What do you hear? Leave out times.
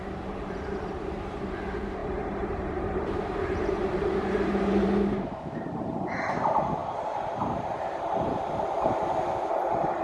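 Indian Railways WAG-5 electric locomotive approaching with a steady two-note hum over a rumble that grows louder.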